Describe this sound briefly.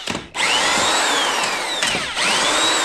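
Corded electric impact wrench run in bursts to take the lug nuts off a car wheel.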